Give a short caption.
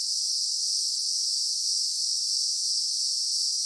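A steady, high-pitched chorus of insects, shrill and unbroken.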